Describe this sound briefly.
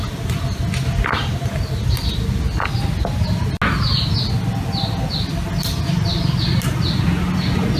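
Yardlong beans snapped by hand, giving occasional sharp crisp snaps, over a low steady rumble. A bird chirps rapidly and repeatedly in the background through most of the stretch.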